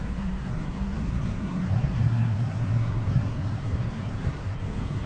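Small electric launch under way: a steady low motor hum with water rushing along the hull.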